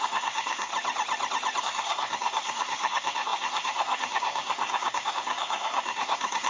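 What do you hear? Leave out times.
2005 Ford 6.0 Power Stroke V8 turbo-diesel cranking on its starter with a steady, even, rhythmic pulse.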